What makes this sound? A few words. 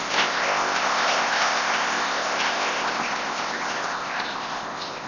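applause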